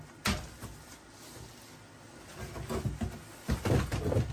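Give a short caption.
The hinged lid of a wooden wood box is opened and split firewood logs knock against each other and the box as they are set inside.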